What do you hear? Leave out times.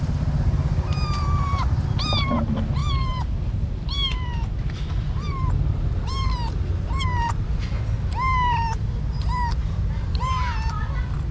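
A kitten meowing over and over.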